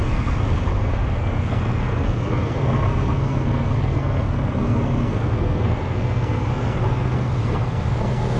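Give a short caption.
Bay boat's motor running at full throttle, a steady engine hum under heavy wind buffeting on the microphone.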